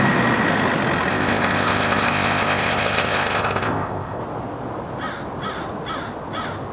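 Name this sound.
crow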